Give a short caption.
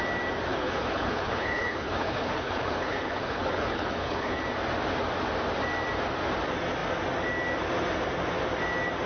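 Giant hydraulic mining excavator's diesel engine running loudly and steadily.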